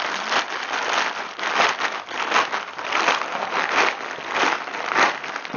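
Plastic courier mailer bag crinkling and tearing as hands rip it open: a continuous rustle broken by sharp crackles, the loudest about five seconds in.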